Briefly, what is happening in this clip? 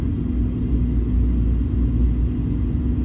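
Boeing 737-800 cabin noise on final approach: a steady low rumble from the CFM56 jet engines and the airflow, with a steady hum running through it.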